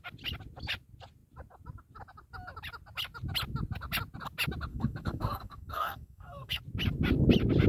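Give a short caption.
Chukar partridges clucking in rapid runs of short, sharp chuk notes.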